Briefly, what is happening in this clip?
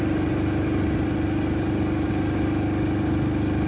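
Motorcycle engine running at a steady road speed, its drone holding one pitch.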